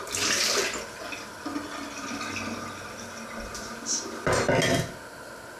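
Brief splash of running water at the kitchen sink, then a loud clatter of crockery: two or three sharp knocks close together about four and a half seconds in.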